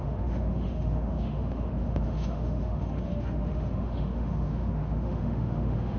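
English Setter whimpering in several short, high, falling whines spread through the clip, over a steady low background rumble with a few faint clicks.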